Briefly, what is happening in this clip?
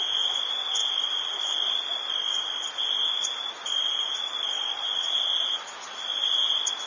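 Night insects such as crickets trilling in a steady, high-pitched chorus.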